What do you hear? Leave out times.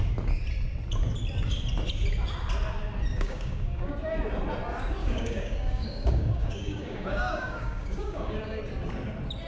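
Badminton rackets hitting shuttlecocks, sharp hits at irregular intervals from several courts, echoing in a large gym hall, over people's voices.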